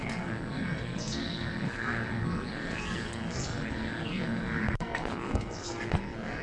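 Outdoor ambience of small birds chirping and calling over a steady low background rumble. There is a brief drop-out a little past four and a half seconds in, and a couple of sharp clicks near the end.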